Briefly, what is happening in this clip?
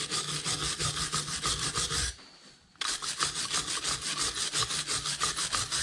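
Hand sanding on the rusty metal parts of a vintage hand-crank ice cream maker: quick, scratchy back-and-forth rubbing strokes in several runs, broken off abruptly by short gaps.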